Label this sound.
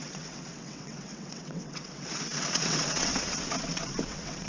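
leaves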